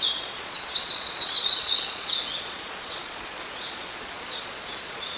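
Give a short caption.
Several woodland songbirds singing at once, their songs overlapping, with louder trilled phrases now and then.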